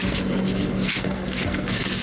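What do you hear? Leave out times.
Sheet of origami paper rustling and sliding under the hands as it is folded and creased, on and off, over a faint steady low hum.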